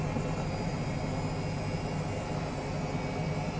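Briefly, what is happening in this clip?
Washing machine running with a steady mechanical hum.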